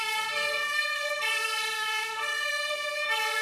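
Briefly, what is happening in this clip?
German fire truck's two-tone siren (Martinshorn) sounding, switching steadily back and forth between two pitches.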